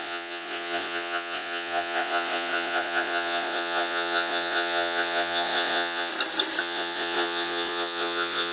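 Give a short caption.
Radio-controlled Liebherr 634 track loader model driving: a steady whine from its drive motors and gearboxes, with its tracks ticking and clattering over concrete.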